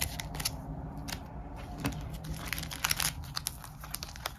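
Board game cards being handled and set down: a scatter of faint clicks, taps and crinkling.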